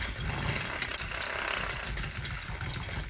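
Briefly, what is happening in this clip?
Handheld battery milk frother running steadily, whisking thick sea moss gel in a small glass to break up lumps in the gel.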